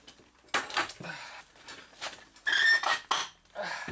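A man grunting and straining with effort as he lifts and carries a heavy outboard motor on his own, with a few sharp knocks as it bumps against things.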